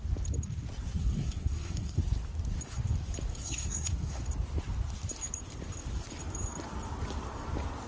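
Footsteps of a person and a leashed dog walking on a concrete sidewalk, irregular small steps over a low, uneven rumble.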